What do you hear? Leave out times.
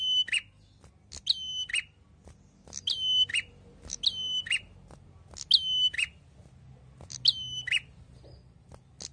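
Caged prenjak, a small rufous-capped songbird, calling loudly and repeatedly.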